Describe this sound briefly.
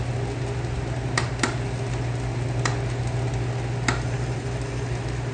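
Steady low hum with a few scattered sharp clicks, about six in all.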